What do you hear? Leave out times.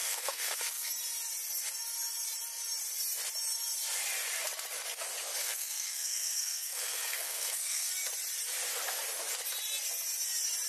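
Dry rubbing and scraping of upholstery work: velvet fabric being pulled and smoothed by hand over a padded sofa frame.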